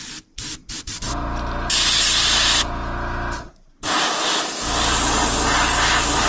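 Airbrush spraying thinned paint at about 25 PSI: a few short puffs of air, then a steady hiss with a low hum underneath. The hiss is loudest for about a second around two seconds in, breaks off briefly near four seconds, then carries on steadily.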